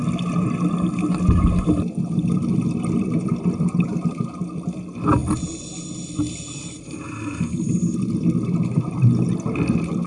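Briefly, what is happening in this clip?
Underwater scooter's motor humming steadily, heard through the camera housing.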